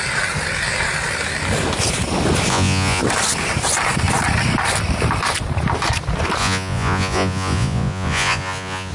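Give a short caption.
Hand ice auger drilling through lake ice: a steady grinding scrape in long spells, with pauses between holes.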